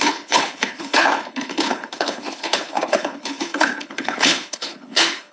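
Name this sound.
food processor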